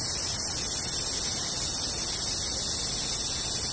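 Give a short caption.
Kaempfer cicada (niiniizemi, Platypleura kaempferi) singing: a continuous, high-pitched buzzing drone that holds steady without a break.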